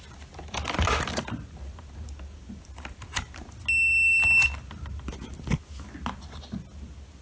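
Fluke 113 multimeter's beeper giving one steady high beep of under a second, about halfway through, with a single loud knock a couple of seconds before it and light clicks of the meter and probes being handled.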